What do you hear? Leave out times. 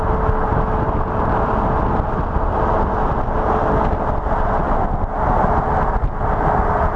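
BMW M5 E61's V10 exhaust, on standard rear silencers, droning steadily at cruising speed with only slow drifts in pitch. A constant rush of wind and road noise runs under it.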